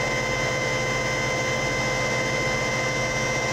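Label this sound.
electrical hum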